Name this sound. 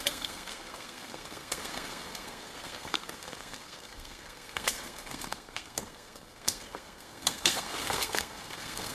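chopping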